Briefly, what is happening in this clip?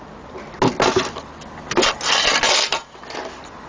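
Knocks and clattering of the antique Willcox & Gibbs sewing machine's wooden cover being handled and turned over.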